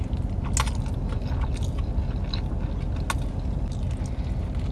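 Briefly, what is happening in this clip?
A person biting into and chewing a burrito close to the microphone, with many sharp wet mouth clicks scattered over a steady low hum.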